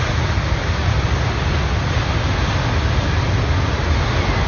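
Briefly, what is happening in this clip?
Ocean surf breaking and washing over rocks, a steady wash of noise, with wind rumbling on the microphone.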